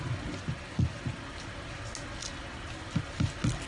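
Sharp knocks of small hard objects against a tabletop while plastic toy-figure parts and pliers are handled. There is one knock about a second in, then a quick run of four knocks near the end, at about four a second.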